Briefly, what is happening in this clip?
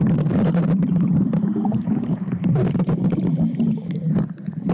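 Muffled underwater sound from a phone's microphone inside a sealed case, held under the water of a swimming pool: a loud, low rumble of churning water with bubbling clicks and knocks against the case.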